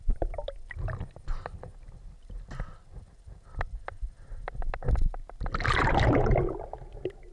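Underwater sound picked up by a diver's camera in murky water: scattered clicks and knocks with low rumbling, and a louder rushing burst lasting about a second near the end.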